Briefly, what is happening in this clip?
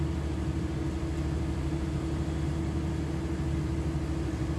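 Heavy diesel engine running at a constant speed: a steady low drone with a held hum and no rise or fall, and a few faint clicks.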